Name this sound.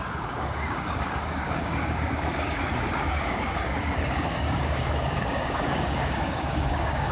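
flowing water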